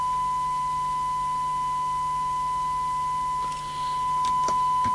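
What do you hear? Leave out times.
Steady single-pitched test tone from a signal generator, received by a CB radio on the bench and heard as its audio output while the S-meter is checked.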